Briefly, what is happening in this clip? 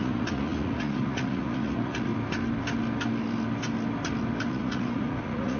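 Facial treatment machine running.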